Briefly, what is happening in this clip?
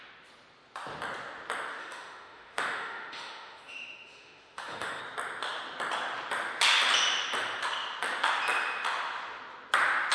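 Table tennis ball being hit back and forth between rubber paddles and bouncing on the table during two rallies. Each hit is a sharp click that rings out briefly in the hall.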